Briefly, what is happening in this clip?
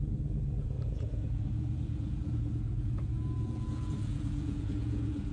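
Supercharged V8 of a 2003 Ford Mustang Mach 1 idling steadily at about 1,000 rpm while it warms up after being started.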